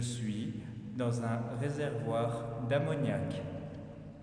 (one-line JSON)
{"title": "Seraing, Belgique - Abandoned tank", "date": "2017-03-18 17:40:00", "description": "In the abandoned coke plant, I'm explaining the factory process in a ammonia tank.", "latitude": "50.61", "longitude": "5.53", "altitude": "67", "timezone": "Europe/Brussels"}